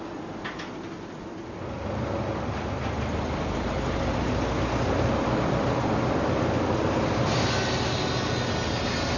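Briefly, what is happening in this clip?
Antique sawmill running.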